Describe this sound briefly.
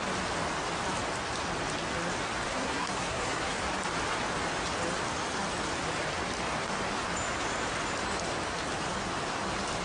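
Steady rain sound, an even hiss with scattered patter of drops, used as the masking track of a subliminal recording. Faint, low speech lies buried beneath it.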